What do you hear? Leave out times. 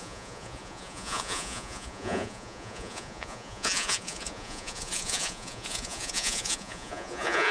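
Cookware and food packaging handled on a plastic camp table.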